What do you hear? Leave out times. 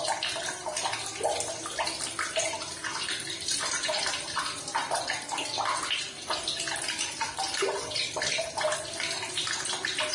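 Running water splashing and bubbling steadily.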